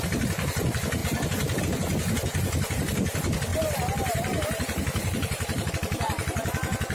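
Small wooden boat's engine running steadily under way, a rapid, even beat of low thuds that is most regular in the second half.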